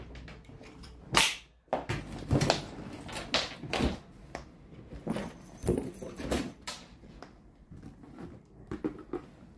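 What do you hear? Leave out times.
Clothes and handbags being handled and cleared out of a wardrobe: fabric rustling with irregular knocks and thumps.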